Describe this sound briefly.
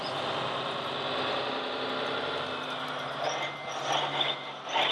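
Radio-controlled scale-model Mercedes tractor unit driving, its electric drive and gears whirring over a steady low engine-like hum.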